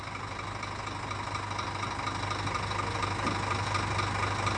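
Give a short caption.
Brand-new Scania K410iB bus's rear-mounted 13-litre inline-six diesel idling steadily, growing gradually louder.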